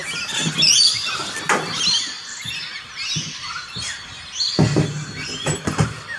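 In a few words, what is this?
birds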